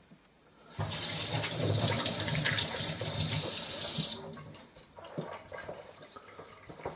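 Kitchen tap turned on about a second in, water running hard into a steel sink for about three seconds, then shut off, followed by faint handling sounds.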